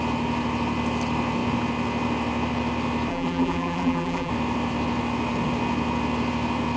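A steady machine hum at one constant pitch, with no change in level.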